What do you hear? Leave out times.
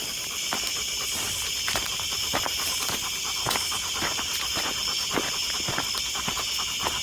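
German shepherd panting as it walks, with scattered short crunches of footsteps on a dirt path. A steady high-pitched drone runs underneath.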